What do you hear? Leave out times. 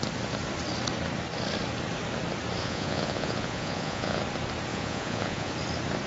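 Kitten purring steadily.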